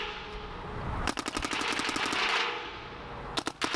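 Paintball marker fired in two rapid strings of sharp pops, one about a second in and a shorter one near the end, at a crazy fast rate of more than a dozen shots a second.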